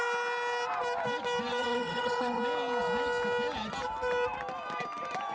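An air horn sounding one long steady blast of about four seconds, then a short second blast, over shouting voices from the crowd as a pass is completed.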